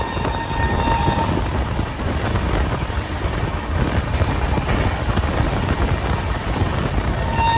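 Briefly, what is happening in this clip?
Express train running through a station, heard from an open coach door: a steady rumble of wheels and rushing air. The locomotive's horn sounds two long steady blasts.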